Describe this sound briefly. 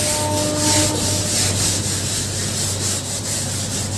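Felt board eraser wiping a whiteboard, a scrubbing swish in repeated back-and-forth strokes.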